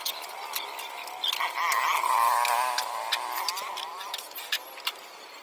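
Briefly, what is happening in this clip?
Clear plastic greenhouse sheeting crinkling, with scattered sharp clicks as it is handled and settles on the ground.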